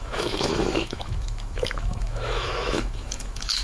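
Close-miked chewing of a boiled fertilized egg, with wet mouth sounds. Near the end come a few sharp crackling clicks as the eggshell is cracked and picked off with the fingers.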